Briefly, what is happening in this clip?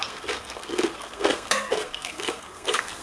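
Instant ramen noodles being slurped, about seven loud sucking slurps.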